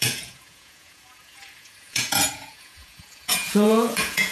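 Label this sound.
skillet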